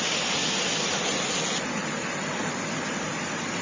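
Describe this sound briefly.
River water rushing and splashing over rock ledges in small cascades and rapids, a steady rushing noise.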